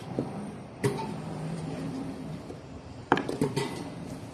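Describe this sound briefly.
Knocks and clunks of chopped potato and corn pieces being gathered by hand and set down on a wooden cutting board: a handful of sharp knocks.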